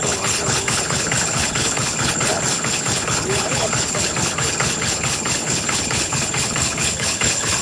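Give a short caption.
A small engine idling steadily with an even pulsing beat, under a thin continuous high-pitched tone.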